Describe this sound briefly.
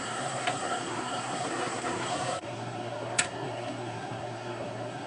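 Drill press motor running with a steady hum while drilling steel pieces held in a drill-press vise, with a few light clicks and knocks.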